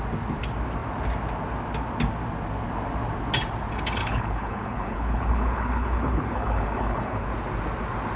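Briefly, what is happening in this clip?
Steady low rumble heard from inside a parked car.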